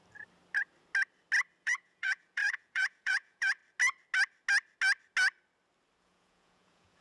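A turkey call worked in a run of about thirteen loud hen yelps, evenly spaced at nearly three a second, after a few faint clicks; the yelps stop abruptly about five seconds in.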